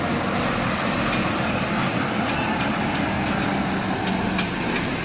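Heavy diesel lorry hauling a fairground ride trailer slowly past, its engine running with a steady low hum under road noise. A short sharp click comes near the end.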